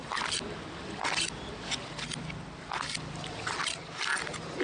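Spoon clattering and scraping against the inside of a large clay mortar as salad is tossed, in short irregular knocks that come in little groups of two or three.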